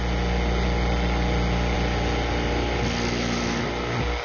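Milwaukee cordless jigsaw cutting through PVC pipe. Its motor runs at a steady pitch and stops shortly before the end.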